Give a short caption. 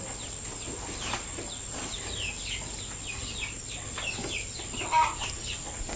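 Chickens clucking.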